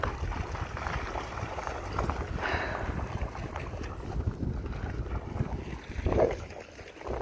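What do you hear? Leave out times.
Wind buffeting the microphone, with water splashing as a pack of dogs runs through shallow water on a tidal flat.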